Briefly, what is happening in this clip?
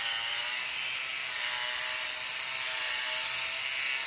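Brush cutter running with a steady high whine. Its pitch sags and recovers several times as the engine slows under the load of the blade cutting grass.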